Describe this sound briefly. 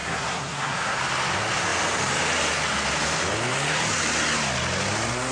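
Off-road 4x4 SUV engines revving up and down again and again as the cars labour through deep mud ruts. The pitch climbs and drops in repeated sweeps.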